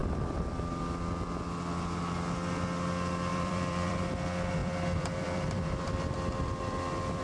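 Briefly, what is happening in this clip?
A 200 hp Johnson two-stroke V6 outboard running steadily with the boat under way at speed.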